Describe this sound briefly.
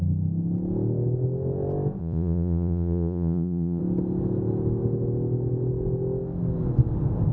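Toyota GR Yaris's 1.6-litre turbocharged three-cylinder engine heard from inside the cabin, accelerating through the gears of its six-speed manual.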